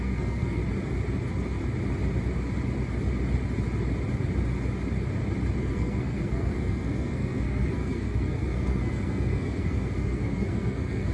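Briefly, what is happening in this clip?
Hotpoint SUTCD97B6PM condenser tumble dryer running steadily, its drum turning with a load of clothes tumbling inside, giving an even low hum from the motor and fan.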